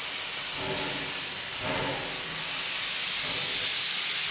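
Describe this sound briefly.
Queensland Railways C17 class steam locomotive standing in steam.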